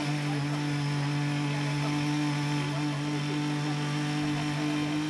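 Ching Yee CY50-TH48 mini garden tiller's 48.6cc engine running steadily at a constant pitch while its rotary blades till garden soil.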